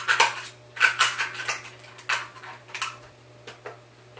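Small plastic LOL Surprise toy pieces and their wrapping handled in the hands: several short bursts of crinkling and light plastic clicking, coming in clusters roughly a second apart.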